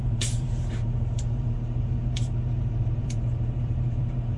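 Tractor engine running steadily, a low drone heard from inside the cab, with a few short, sharp clicks or hisses over it.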